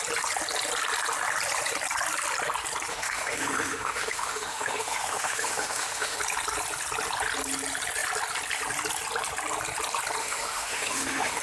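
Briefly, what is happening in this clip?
Shallow rainwater runoff running steadily through grass.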